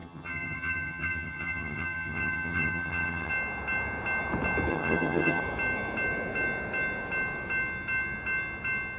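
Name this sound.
crossing bell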